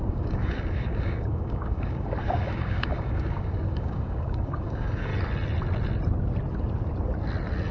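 Wind rumbling on the microphone over water washing against shoreline rocks, the wash swelling and easing every couple of seconds.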